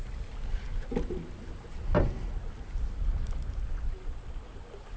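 Handling noise in a kayak: knocks of gear against the hull, with one sharp knock about two seconds in, over a low rumble.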